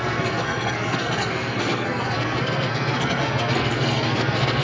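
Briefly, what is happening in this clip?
A boat's engine running steadily under way, a constant low hum with rushing noise over it.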